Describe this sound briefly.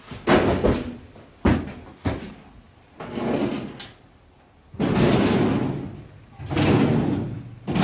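Hard objects being handled: a few sharp knocks and clatters.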